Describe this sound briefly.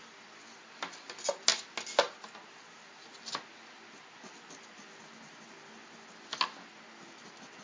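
Prismacolor colored pencil scratching on UART sanded paper.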